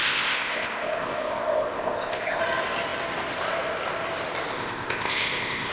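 Ice hockey play echoing in an arena: skates scraping hard on the ice twice, sharp clacks of sticks on the puck, and distant shouts from players on the ice.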